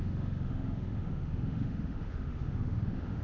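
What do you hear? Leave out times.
Street traffic: a vehicle engine running with a steady low rumble.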